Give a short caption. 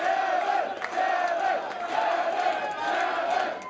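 Concert crowd chanting together in a club, many voices repeating the same short rising-and-falling shout over and over at a steady pace.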